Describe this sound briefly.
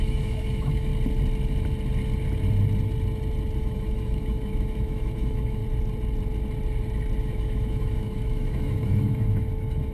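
Motion 43GT catamaran's Mercury engines idling steadily.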